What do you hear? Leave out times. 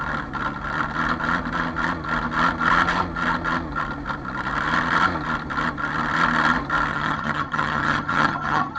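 Engine of a homemade tractor built from a Skoda 1203, running.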